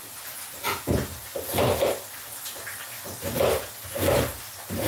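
Knife chopping an onion on a plastic chopping board: separate knocks at uneven intervals, about seven of them, the strongest about two seconds in, about three and a half seconds in and near the end.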